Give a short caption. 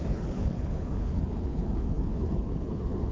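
Hot air balloon's propane burner firing.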